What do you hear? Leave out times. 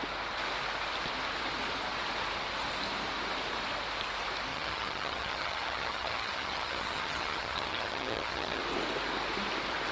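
Steady rushing outdoor noise like running water.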